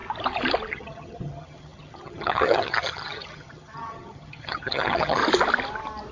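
Kayak paddle strokes: the blade dipping and pulling through the water with splashing and dripping, three strokes about two seconds apart.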